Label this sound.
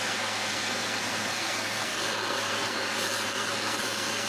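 propane torch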